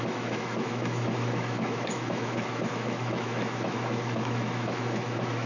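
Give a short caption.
KitchenAid direct-drive top-load washer agitating a load.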